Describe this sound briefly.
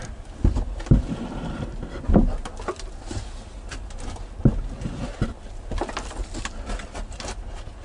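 A shovel digging in the dugout's earthen floor: irregular scrapes and knocks of the blade in soil.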